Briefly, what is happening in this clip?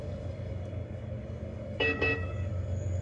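Siemens light rail train running with a steady low rumble.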